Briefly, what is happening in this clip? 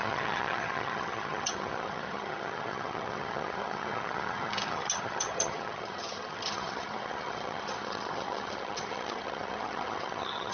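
Wood pigeon pecking seed off a concrete wall-top.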